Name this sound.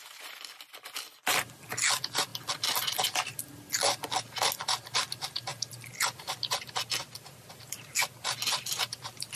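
snack crunching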